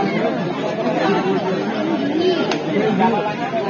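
Spectators chattering, several voices overlapping. There is one sharp click about two and a half seconds in.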